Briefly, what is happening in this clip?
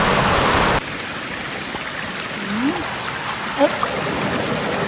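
Shallow rocky creek running steadily over stones.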